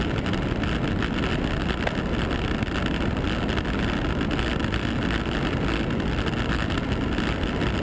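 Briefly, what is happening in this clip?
Steady wind rush and buffeting on the microphone of a camera moving fast down a mountain road, a constant low noise without any clear change.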